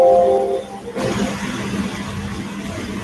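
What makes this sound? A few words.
tone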